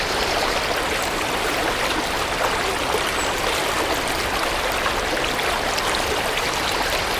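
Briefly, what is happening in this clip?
River water flowing over rocks in a steady, even rush.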